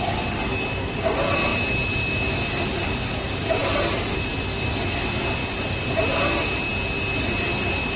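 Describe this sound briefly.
UV flatbed inkjet printer running a print job: the print-head carriage sweeps back and forth.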